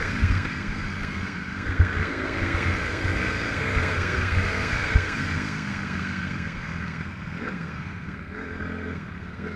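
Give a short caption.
Engine of an off-road vehicle being driven hard around a dirt track, its pitch rising and falling again and again with the throttle, with occasional knocks and rattles from the rough ground.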